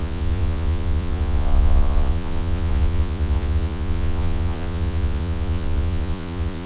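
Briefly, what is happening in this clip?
Steady electrical hum and hiss from the recording camera.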